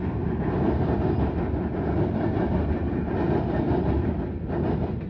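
Freight train cars rolling past on the track, a steady rumble of wheels on rail that starts to fade near the end as the last car goes by.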